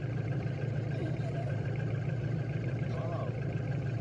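A vehicle engine idling steadily, a constant low hum with no change in speed.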